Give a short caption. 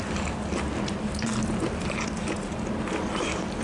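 Crispy fried chicken crunching as it is bitten, chewed and pulled apart: many short, sharp crackles at irregular intervals.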